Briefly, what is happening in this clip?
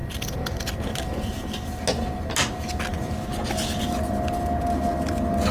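Small trauma shears snipping through fabric moleskin tape.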